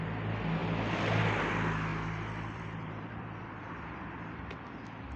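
A car passes close by on the street, its engine and tyre noise rising to a peak about a second in and then fading away.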